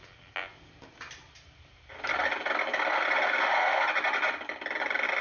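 A microwave meter's audio output: its pulsing cuts off as the Wi-Fi base station is unplugged, leaving a few quiet clicks. From about one and a half seconds in comes a dense, steady crackling buzz, the sound of pulsed Wi-Fi radiation from data traffic.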